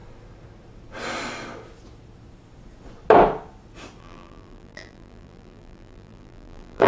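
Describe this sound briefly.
Two darts striking a Winmau Blade 5 bristle dartboard.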